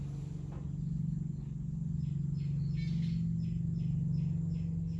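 Steady low hum, with a run of short, high chirps repeating about three times a second from about two seconds in.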